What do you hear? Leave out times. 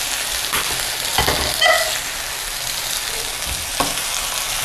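Boiled beef pieces added to a non-stick pan of fried crushed dried chillies and shallots.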